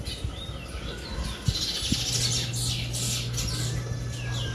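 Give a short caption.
Caged bullfinch singing.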